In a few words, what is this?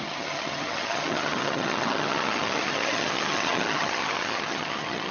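train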